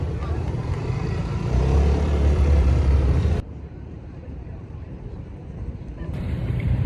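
Outdoor city street ambience: a steady low rumble with people talking in the background. It drops suddenly about three and a half seconds in and builds back up near the end.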